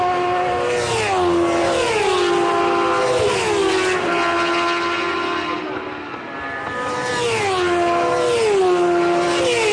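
Over-600 cc racing motorcycles pass one after another at high speed, about six of them. Each engine note drops sharply in pitch as the bike goes by, with a short lull about five and a half seconds in before the next bikes come through.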